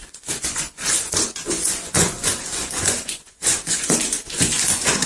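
Scissors cutting along packing tape on a cardboard box: a string of faint, irregular scratchy snips and rustles.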